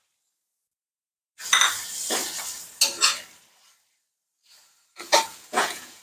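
Metal spatula scraping across an aluminium wok and knocking against it while stir-frying spice paste, lemongrass and leaves. One scrape about a second in, then sharp clinks in two pairs.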